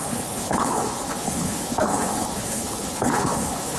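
Tennis ball struck by rackets in a baseline rally on grass: three sharp hits about 1.3 seconds apart, with fainter ticks between them.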